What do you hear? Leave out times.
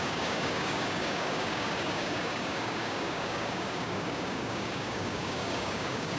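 Blue Origin New Shepard rocket's BE-3 engine firing through ignition, liftoff and climb.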